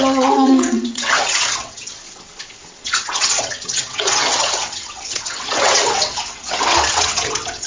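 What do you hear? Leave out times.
Bathwater sloshing and splashing in a tub in repeated surges as hands scoop and rub water over a puppy's coat.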